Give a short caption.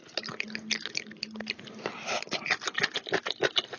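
Close-miked wet chewing and lip smacking of raw beef sashimi, a dense run of small sticky clicks.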